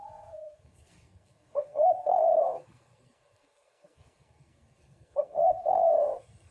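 Spotted dove cooing: a soft coo at the start, then two loud phrases, about two seconds in and again about five and a half seconds in. Each phrase is a couple of short coos running into a longer coo.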